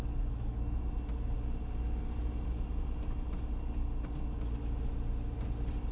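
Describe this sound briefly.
Motorhome engine and road rumble heard from inside the cab, a steady low drone.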